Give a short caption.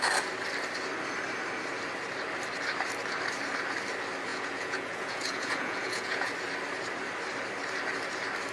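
A wooden stir stick stirring resin and glitter in a small cup, with a few faint scrapes and taps against the cup's side, over a steady background hiss.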